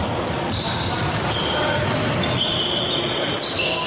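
Basketball play on a sports-hall court: sneakers squeaking on the wooden floor in many short, high squeaks, with a basketball being bounced.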